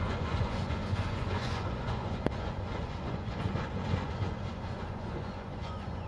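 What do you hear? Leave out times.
Freight train of log-loaded flatcars rolling past, its steel wheels making a steady rolling noise on the rails.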